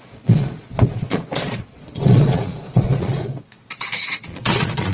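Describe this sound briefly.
Things being handled in a small enclosed space: irregular rustling with light knocks and clinks.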